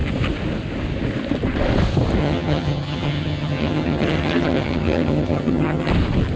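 Snowboard edge scraping and sliding through snow on a steep descent, under heavy wind rumble on the action camera's microphone. Louder scrapes come with turns, about one and a half, four, and five and a half seconds in.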